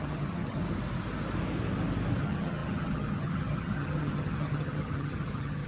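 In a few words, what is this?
vehicle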